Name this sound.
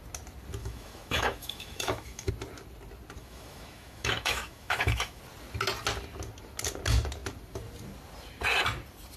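plastic building blocks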